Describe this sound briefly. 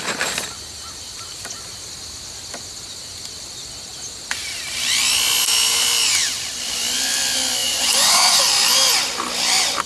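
Power drill driving screws into birch poles.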